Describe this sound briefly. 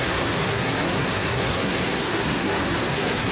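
Small spring-fed stream tumbling down a rocky cascade, a steady rush of running water swollen by heavy rainfall.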